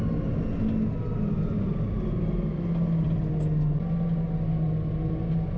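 New Holland farm tractor's diesel engine running steadily under way, heard from inside the cab. It starts abruptly just after the start.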